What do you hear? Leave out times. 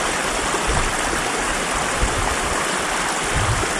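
Small snowmelt creek running steadily over rocks, an even rushing and trickling of water.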